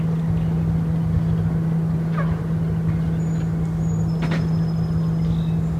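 A steady low mechanical hum from an unseen machine, with a faint short rising chirp about two and a half seconds in and a sharp tick a little past the middle.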